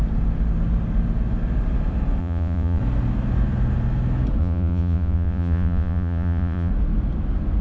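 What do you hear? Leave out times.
Toyota Land Cruiser 70-series cruising at highway speed, heard from inside the cab: a steady drone of engine and tyre noise whose engine pitch shifts a little now and then.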